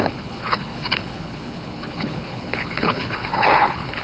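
Hands working glued fabric onto cardboard with a plastic spatula on a cutting mat: faint scattered taps and scrapes, with a short rustle near the end.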